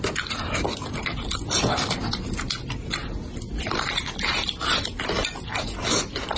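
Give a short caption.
Close-miked wet chewing, slurping and lip-smacking of a person eating spicy braised bighead carp head in sauce, a dense, irregular run of small smacks and clicks.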